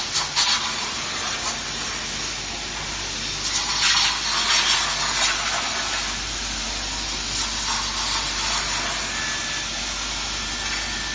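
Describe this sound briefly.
Single-side veneer beveling machine running: a steady low motor hum.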